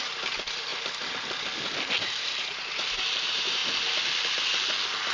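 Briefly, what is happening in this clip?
Paramotor engine and propeller on a takeoff run, the engine pitch rising several times as the throttle is opened.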